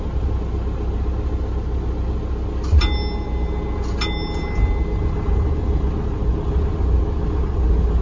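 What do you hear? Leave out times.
Steady low engine and running rumble of the Asa Kaigan Railway DMV93 dual-mode vehicle on the move.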